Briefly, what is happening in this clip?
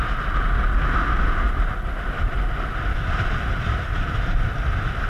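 Wind buffeting the microphone: a steady, rumbling noise with a constant hiss above it.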